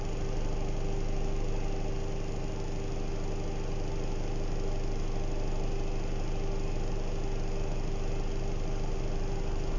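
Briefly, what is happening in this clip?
Inside an Alexander Dennis Enviro 200 single-deck bus.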